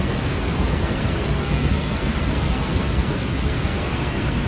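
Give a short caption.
Beas River in flood, a heavy, steady rush of fast muddy floodwater.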